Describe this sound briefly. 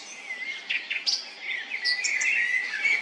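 Songbirds singing and chirping together, many short overlapping calls and trills in a continuous chorus.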